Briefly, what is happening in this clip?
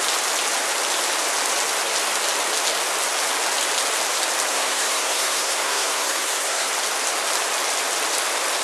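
Heavy rain falling steadily: a dense, even hiss of rain on surfaces, flecked with the ticks of individual drops.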